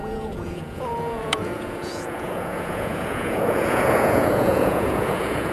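Kawasaki KLR650 single-cylinder motorcycle engine running as the bike moves off, its tone dropping in pitch after about a second. A rushing noise then builds from about three seconds in, the wind on a camera mounted on the moving bike.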